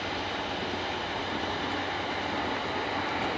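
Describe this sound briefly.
Miniature ride-on electric trains running on their narrow-gauge track, a steady rolling rumble of wheels on rails.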